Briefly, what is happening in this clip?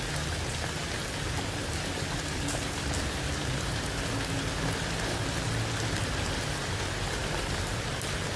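Steady rain falling under a tree onto wet ground and a puddle, with separate drops ticking here and there through the even hiss.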